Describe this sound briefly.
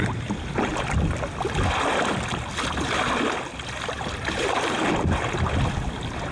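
Plastic kayak hulls and a paddle knocking and scraping against a fallen tree, with water washing around them, as a small kayak is hauled over the log on a rope.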